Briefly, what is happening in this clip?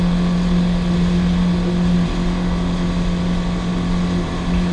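Outboard motor running at a steady high speed under load, towing a rider, with an even drone. Water rushes in the wake beneath it.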